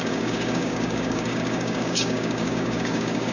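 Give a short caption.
A steady low mechanical hum.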